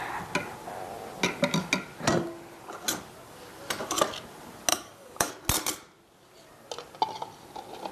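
Kitchen handling sounds: a knife and dishes clinking and knocking against a plate and a metal tray in irregular taps as lemons are cut and handled.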